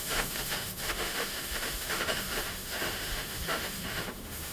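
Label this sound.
fire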